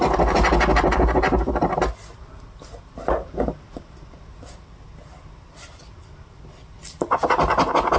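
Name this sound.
scratchcard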